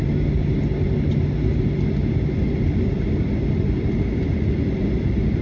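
Steady low rumble inside the cabin of a Boeing 737-800 taxiing after landing: its CFM56-7B engines at idle and the airliner rolling along the taxiway, with a steady low hum and a faint high whine.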